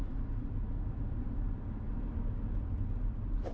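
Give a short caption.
Steady low rumble of a car being driven, with a faint steady hum.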